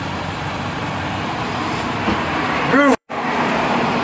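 Steady road-traffic noise, an even hum with no distinct events. About three seconds in comes a short vocal sound, and right after it the sound cuts out completely for a moment.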